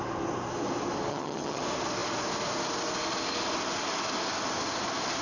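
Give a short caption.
Kawasaki-Nippon Sharyo C751B metro train heard from inside the carriage as it accelerates.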